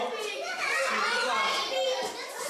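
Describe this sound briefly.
A crowd of young children talking and calling out over each other.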